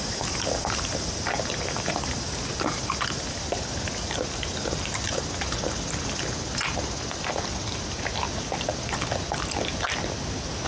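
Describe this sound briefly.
A dog eating soft cubes of tofu and potato off a wooden board: irregular chewing and small mouth clicks.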